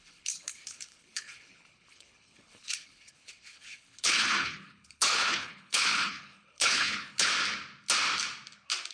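Ruger GP100 revolver fired six times in quick succession, about one shot a second, each report ringing on in the range's reverberation. A few light clicks and knocks come before the first shot.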